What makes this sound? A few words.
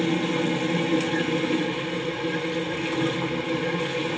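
running water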